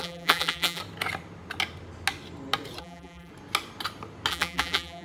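Kitchen utensils and containers clicking and knocking irregularly, some in quick clusters, as blended pandan leaves are handled for straining.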